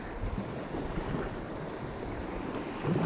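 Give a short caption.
Small waves breaking and washing up the beach, with wind on the microphone.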